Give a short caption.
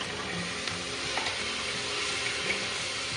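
Metal spoon stirring washed rice and moong dal into vegetables frying in oil in a pressure cooker.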